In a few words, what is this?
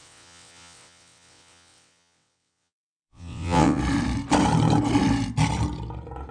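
lion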